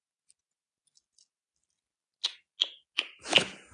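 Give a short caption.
Handling noise on a phone's microphone as the phone is moved.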